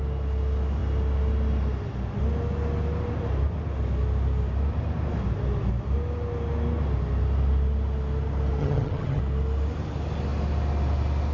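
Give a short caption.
Hitachi ZX870 excavator working: the diesel engine drones steadily under load, with a wavering hydraulic whine as the boom and bucket are moved.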